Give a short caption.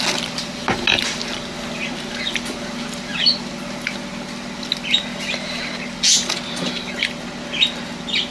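A person eating with a metal spoon: scattered clicks and scrapes of the spoon against a plate and a plastic tub, with chewing, over a steady low hum.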